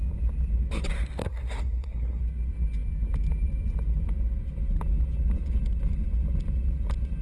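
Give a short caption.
Car driving fast on a dirt track: a steady low engine and road rumble with rattles and knocks from the bodywork over bumps.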